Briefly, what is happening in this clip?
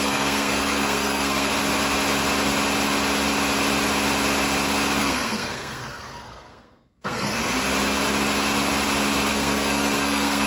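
Ninja blender running its automatic blending program in bursts.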